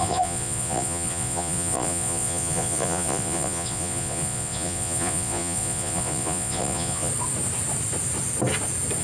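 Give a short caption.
Chickens clucking faintly now and then.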